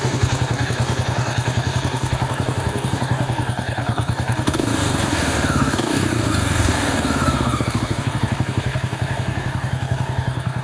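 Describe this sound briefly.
Honda XL600R's air-cooled single-cylinder four-stroke RFVC engine idling steadily.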